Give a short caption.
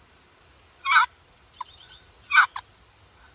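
Wooden turkey box call worked by hand, giving hen-like yelps to call in a gobbler.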